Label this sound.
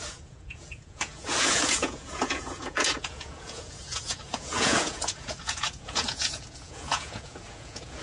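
writing tools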